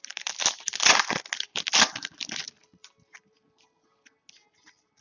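Trading-card pack wrapper crackling as it is handled, a dense crackle for about the first two and a half seconds. After that come a few faint soft clicks as the stack of hockey cards is handled.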